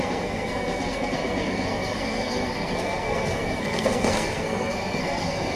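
Steady engine and road noise inside a semi truck's cab at highway speed, with a faint, high, steady whine running through it.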